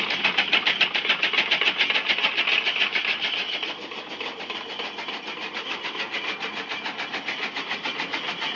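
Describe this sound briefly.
Belt-driven chaff cutter (fodder-chopping machine) running and chopping green fodder stalks with a fast, even clatter of its blades.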